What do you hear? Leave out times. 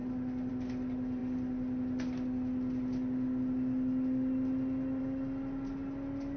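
Cabin drone of a GO Transit bus under way: a loud, steady low hum from the engine and drivetrain.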